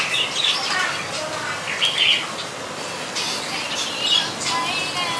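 Birds chirping and calling, with many short, bright calls scattered throughout.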